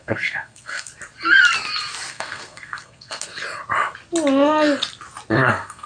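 A child eating sweet popcorn, with small crunching clicks and a brief high squeak about one and a half seconds in. She gives a wavering hummed 'mmm' about two-thirds of the way through and a short 'uh' near the end.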